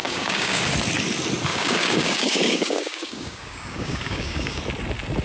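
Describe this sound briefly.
Mountain bike riding over a trail.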